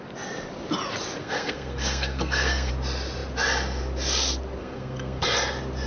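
A man panting heavily, out of breath after a fight, in quick loud gasps about twice a second. A low steady hum joins about two seconds in.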